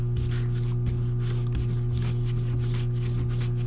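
Hands rolling a thin clay coil on a damp tabletop: soft rubbing swishes, about three a second, over a steady low hum.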